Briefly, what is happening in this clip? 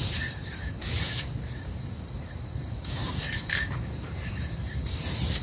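Wax being rubbed by hand onto the bare wood of a bandsaw box.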